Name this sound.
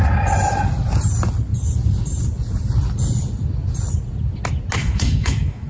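bird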